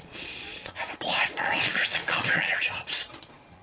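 A man's voice whispering and muttering under his breath, breathy and unvoiced, in several short spurts.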